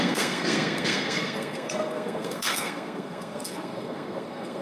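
Metal clanks and clinks of gym equipment: a burst of clattering knocks at the start, a single sharp clank nearly two and a half seconds in and a lighter one near the end.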